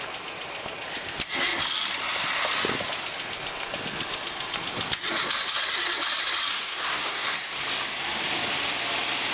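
1962 Ford Fairlane's 200 cubic-inch inline-six, freshly fitted with its rebuilt cylinder head, starting up and catching, then running steadily in the last few seconds.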